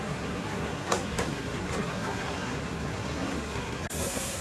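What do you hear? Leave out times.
Train running along the track: a steady rumble with wheels clicking over rail joints.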